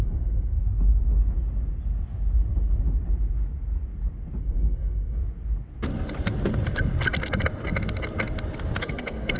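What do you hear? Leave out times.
Riding on a bicycle: a steady low rumble of wind buffeting the bike-mounted camera's microphone.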